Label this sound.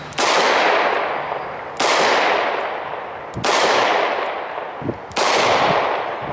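revolver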